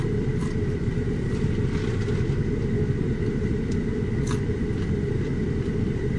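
Vehicle engine idling, a steady low rumble heard from inside the cab, with a faint steady high tone over it. A few short crisp crunches come from biting a raw carrot stick, one of them about halfway through.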